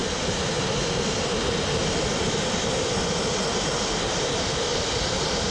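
Wet abrasive (dustless) blast nozzle firing water and fine crushed-glass grit against brick, a steady, loud rushing hiss as it strips cement-backed Sandtex paint off the wall.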